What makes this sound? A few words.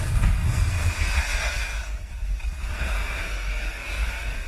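snowboard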